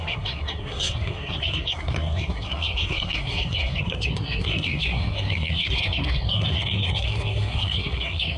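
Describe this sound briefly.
A flock of young broiler chicks peeping and chirping continuously, many short overlapping calls, over a low steady rumble.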